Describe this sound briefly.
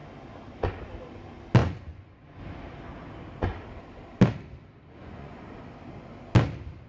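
Aerial firework shells bursting overhead.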